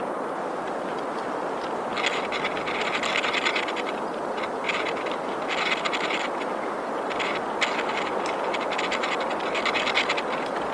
Utena, Lithuania, close to dried leaves
windy winter day. dried, curled up leaves on a branch. small mics close up